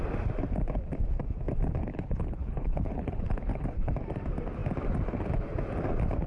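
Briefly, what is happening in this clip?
Wind buffeting the microphone with a steady low rumble and irregular crackling pops, over beach ambience of small waves on the shore and faint voices of beachgoers.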